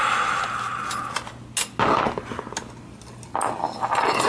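Small steel toe-clip screw being turned out with a flat-tip screwdriver against a nut held in vice grips: a scraping for about a second, then sharp metal clicks and clinks as the screw, nut and washer come free and are handled, with a cluster of clicks near the end.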